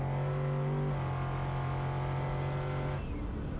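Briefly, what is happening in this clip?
Twin-turbo LS V8 engine under acceleration.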